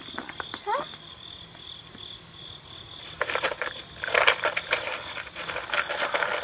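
Insects chirping in a steady, evenly pulsing high chorus, with bursts of rustling and clicks from the puppies scuffling on the ground about halfway through.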